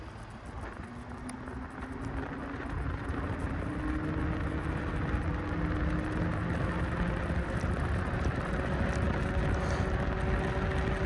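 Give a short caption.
A motor vehicle heard from on board under heavy road and wind rush.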